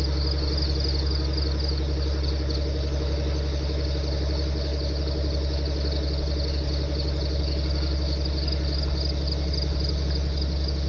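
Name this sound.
crow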